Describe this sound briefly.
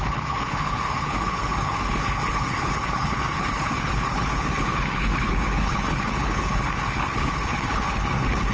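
Open-cockpit biplane's engine and propeller running steadily in level flight, with the rush of wind over the microphone.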